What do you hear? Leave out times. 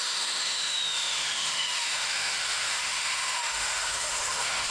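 Circular saw ripping a 2x4 lengthwise: the motor's whine sinks steadily in pitch as the blade works along the board.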